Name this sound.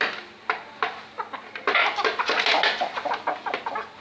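chicken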